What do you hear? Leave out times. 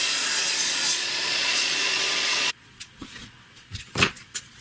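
Benchtop table saw running with a steady motor hum and its blade cutting through a wooden board.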